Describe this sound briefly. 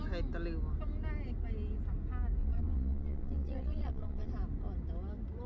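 Car driving on a road, heard from inside the cabin.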